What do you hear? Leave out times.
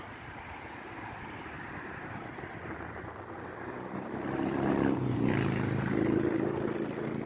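Wind buffeting the microphone.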